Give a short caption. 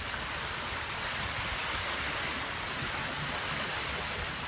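Small waves washing onto a sandy beach, a steady hiss of surf at the shoreline.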